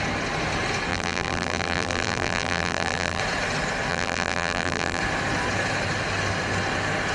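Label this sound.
engine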